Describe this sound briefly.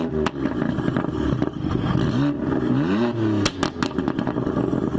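2018 BMW M4's S55 twin-turbo straight-six, fitted with an Active Autowerke single high-flow midpipe and the stock exhaust, revved repeatedly at a standstill, its pitch rising and falling with each blip.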